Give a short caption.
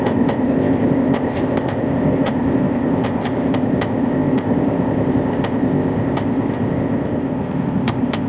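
Steady drone of a John Deere S790 combine heard from inside its cab while harvesting: engine and threshing machinery running at a constant working pace, with a steady hum over a rushing noise and a scattering of faint light ticks.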